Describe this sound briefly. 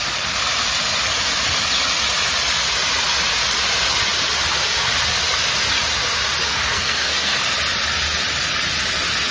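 Small waterfall spilling into a pond: a steady rush of falling water.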